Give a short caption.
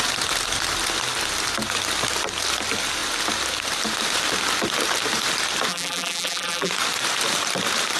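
Steady rain falling on fallen leaves, a dense patter of many small drops with scattered louder drips.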